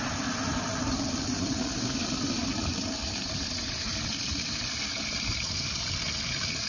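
Garden hose spraying water into an empty fountain basin, a steady splashing rush as the basin fills.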